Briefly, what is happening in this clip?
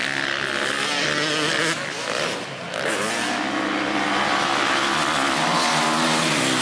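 Several motocross bikes racing, their engines revving up and down and overlapping one another.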